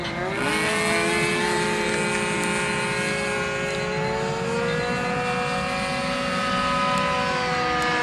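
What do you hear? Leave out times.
Radio-controlled model aeroplane's motor running in flight.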